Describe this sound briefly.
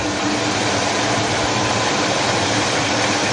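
Masala sizzling and bubbling in an aluminium pot on the stove: a steady hiss.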